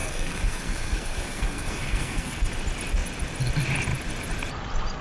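Wind rushing on the microphone and tyre noise from a bicycle rolling along an asphalt path.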